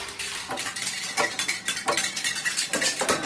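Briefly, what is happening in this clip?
Steel chaff-cutter blades clanking and clinking as they are worked and handled.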